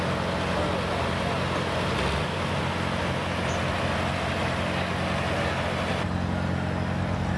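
Super stock pulling tractor engine idling with a steady low drone after its pull. About six seconds in, the sound cuts to a second pulling tractor's engine idling.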